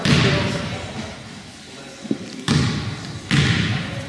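Basketball bouncing on a gym floor, three main bounces at uneven spacing, each with a short echo from the hall.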